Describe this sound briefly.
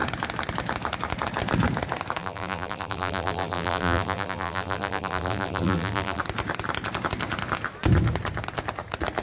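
Bolognese-style ground firework battery: a long chain of firecrackers going off in a rapid, unbroken crackle.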